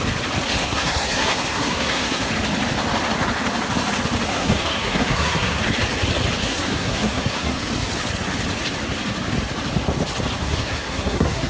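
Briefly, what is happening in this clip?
Narrow-gauge steam train heard from a carriage window while under way: the steady rumble and clatter of the coaches' wheels over the rail joints, with the double-headed steam locomotives working up the grade ahead.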